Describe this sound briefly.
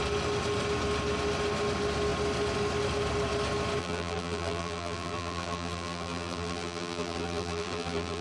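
Brown & Sharpe No. 3 universal cylindrical grinder running: a steady machine hum with a steady high whine.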